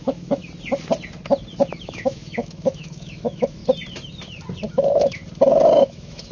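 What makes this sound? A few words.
chicken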